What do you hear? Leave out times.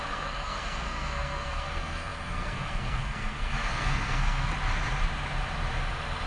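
Yamaha FZ6 inline-four engine running at highway speed.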